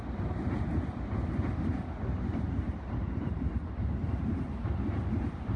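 Electric commuter train on the Keikyu Line passing close by at the level crossing: a loud, steady rumble of wheels on the rails with uneven pulses, dropping away at the very end.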